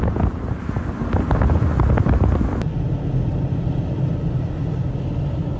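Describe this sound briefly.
Car driving on a dirt road: heavy wind buffeting on the microphone held out of the window, over tyre crackle and road rumble.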